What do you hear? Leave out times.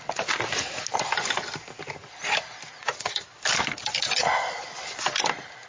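Flat-blade screwdriver clicking and scraping against the small metal retaining clip on a brake pedal bracket as it is pried out. The clicks come sharp and irregular, in clusters.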